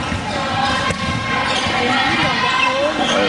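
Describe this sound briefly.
Indoor volleyball play: the ball being struck and landing in repeated slaps and thuds on the hard court. Players and spectators call out and chatter over it throughout.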